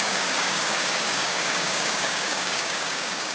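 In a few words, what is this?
hiss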